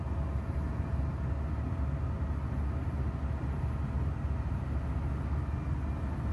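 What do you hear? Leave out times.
Russian-built helicopter heard from inside the cockpit.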